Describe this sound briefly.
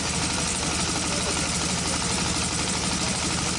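Miniature hand-built V8 aircraft engine running steadily at one constant speed, driving its propeller.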